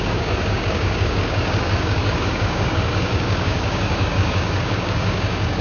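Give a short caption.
Chevrolet Avalanche 2500's 6.6-litre Duramax V8 turbo-diesel idling steadily.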